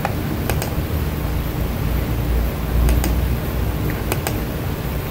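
A few faint, irregularly spaced computer mouse clicks.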